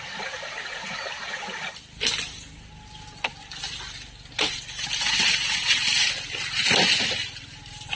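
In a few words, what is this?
knocks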